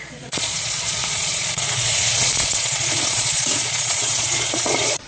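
Chopped onion sizzling in hot oil in a wok, stirred with a metal spatula, with a few light scrapes and clicks of the spatula. The sizzle sets in about half a second in and cuts off shortly before the end.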